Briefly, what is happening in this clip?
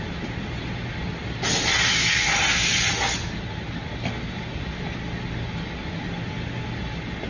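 A motor or engine humming steadily.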